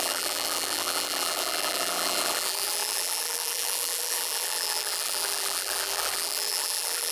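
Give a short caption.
A motor-driven abrasive wheel runs steadily while a steel knife blade is pressed against it, its whine dipping and recovering with the pressure.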